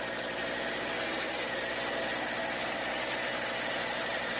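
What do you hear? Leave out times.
Harbor Freight Storm Cat two-stroke portable generator spun over by a cordless drill on its flywheel bolt.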